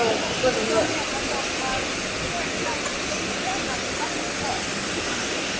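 Steady rushing of a waterfall, with faint voices talking over it now and then.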